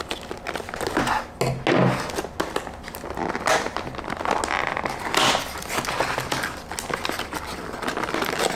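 A cardboard retail box being slit and pried open by hand: crinkling, rustling and tearing of packaging, with scattered sharp clicks and taps, the loudest about five and a half seconds in.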